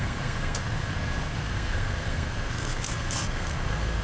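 Steady low hum with a few faint, short scrapes and clicks about three seconds in: a glass Erlenmeyer flask being swirled against a sheet of paper on the lab bench.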